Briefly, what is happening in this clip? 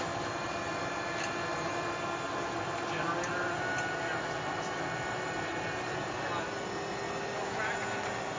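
GE H80 turboprop engine of a DHC-3 Otter floatplane running at low power while taxiing on the water, heard inside the cockpit.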